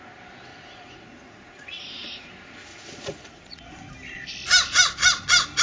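American crow cawing in a quick series of five caws, about four a second, near the end.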